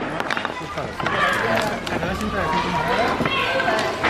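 Flat wooden blocks clacking together as they drop into and are handled in a wooden box: a quick run of sharp knocks in the first second, with voices talking around them.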